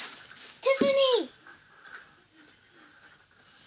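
A child's wordless vocal sound: a single short hummed note about a second in that falls away at the end, then faint room quiet.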